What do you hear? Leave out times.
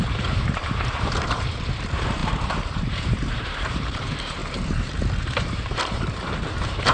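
Mountain bike being ridden on a dirt trail: wind buffeting the microphone and tyre rumble, with scattered sharp clicks and rattles from the bike.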